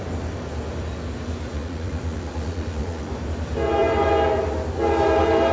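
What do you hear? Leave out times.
Diesel locomotive air horn sounding two long blasts from a CSX freight train out of sight.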